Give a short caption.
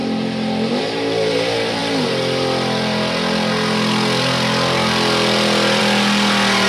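Mud bog pickup's engine revving hard under load as the truck churns through deep mud.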